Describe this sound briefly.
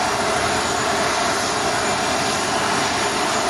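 Airbus A320 jet engines running at low taxi power as the airliner lines up on the runway, heard from a distance as a steady hiss and hum that neither rises nor falls.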